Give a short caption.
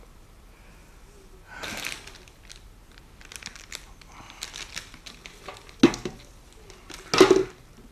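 Aluminium foil and food wrappers rustling and crinkling as they are handled, with scattered clicks and a few sharp knocks.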